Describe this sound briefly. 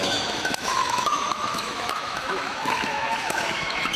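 Pickleball play in a large gym: the hard plastic ball popping off paddles and bouncing on the hardwood floor, from this court and the courts around it, over steady players' chatter from around the hall.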